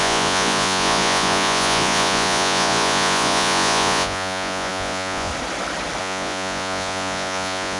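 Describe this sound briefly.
Rushing water of a shallow, rocky river tumbling over a low line of stones.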